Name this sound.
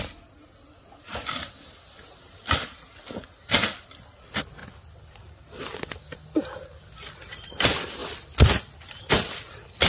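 knocking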